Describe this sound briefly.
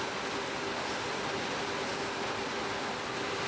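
Large corrugated-box printing machinery running: a loud, steady mechanical din with a constant hum underneath.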